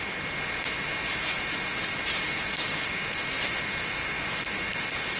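Metal knitting needles clicking against each other as stitches are worked: one sharp click about a second in, then several lighter, irregular clicks, over a steady low hiss.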